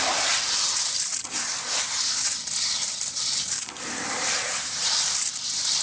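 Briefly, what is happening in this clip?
Hands crushing handfuls of crunchy sand-cement crumble in a basin of water: gritty crunching with grains splashing and pattering into the water.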